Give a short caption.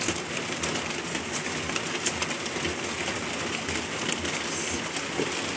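Steady rain falling, an even hiss with fine ticks of individual drops.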